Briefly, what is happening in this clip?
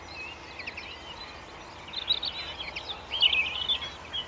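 Common linnet singing.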